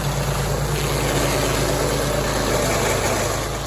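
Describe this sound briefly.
Walk-behind stump grinder at work: its small petrol engine runs steadily under load while the spinning cutter wheel grinds into the stump, throwing out wood chips and soil. The grinding eases briefly a couple of times as the wheel is swept across the cut.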